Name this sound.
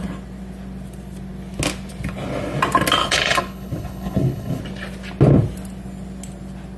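ratchet wrench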